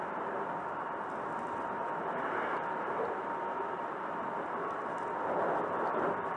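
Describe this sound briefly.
Hankyu Kobe Line train running between stations, heard inside the passenger car: a steady rumbling noise with a faint steady whine through it and a few short clicks.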